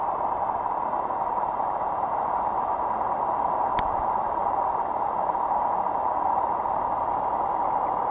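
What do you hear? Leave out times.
Light aircraft's piston engine and propeller running steadily at idle on the ground, heard from inside the cockpit.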